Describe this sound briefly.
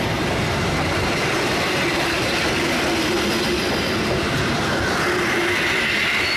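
Passenger coaches of the Taksaka train rolling past at close range while being shunted: a steady rumble with wheels clattering over the rail joints.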